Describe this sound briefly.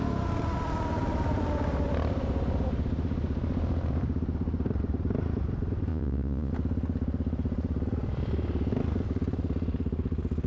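Yamaha Raptor 660 quad's single-cylinder engine running under way.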